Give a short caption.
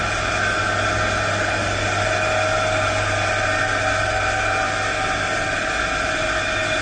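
Belt-driven pillar drill with a two-stage V-belt and stepped-pulley drive, running steadily with no load. Its electric motor hums and the belts and pulleys whirr evenly.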